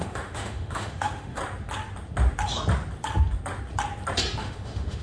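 Table tennis balls clicking off bats and tables in irregular rallies, a quick run of sharp ticks, with a few dull low thumps in the middle.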